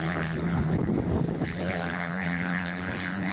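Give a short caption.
Several motocross bikes' engines running and revving on a sand track, a high buzzing whine over a lower drone, the pitch climbing and dropping as the riders accelerate and shift.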